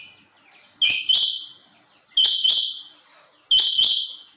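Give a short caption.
Caged rain quail (chinga) calling.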